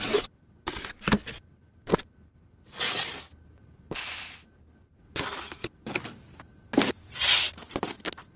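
Sharp clicks and knocks mixed with short bursts of rustling, as the small plastic parts of a motorcycle dash camera kit and its packaging are handled.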